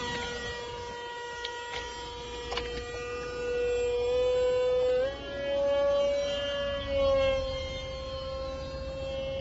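HobbyZone AeroScout RC plane's electric motor and propeller whining steadily in flight at a distance, its pitch stepping up a little about halfway through and easing back down a few seconds later, with slight swells in loudness.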